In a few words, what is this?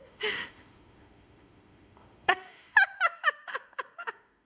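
laughter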